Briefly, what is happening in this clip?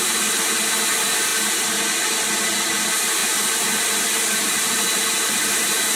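Abrasive blast nozzle in a sandblasting cabinet hissing steadily as it strips paint and rust from the pressed-steel cab of a toy truck, with a faint steady hum underneath.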